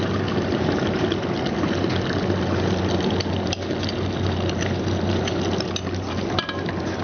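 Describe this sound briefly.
Ground roasted-coconut masala paste going into a pot of hot boti (beef tripe) curry on the stove and being stirred in.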